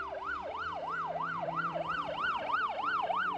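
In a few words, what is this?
siren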